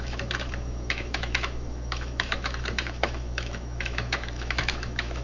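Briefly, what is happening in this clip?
Typing on a computer keyboard: irregular runs of quick key clicks with brief pauses between them, over a low steady hum.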